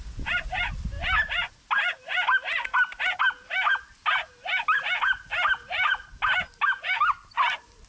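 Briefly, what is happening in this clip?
Young podenco hounds giving tongue while chasing a rabbit through the brush.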